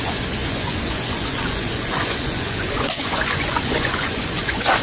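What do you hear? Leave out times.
River water splashing and trickling as a man in an inner tube paddles and kicks through it toward the bank.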